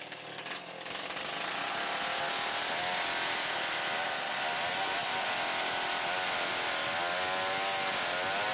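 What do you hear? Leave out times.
Two-stroke chainsaw running at high revs while cutting through a tree trunk, its pitch wavering as the chain bogs and frees in the wood.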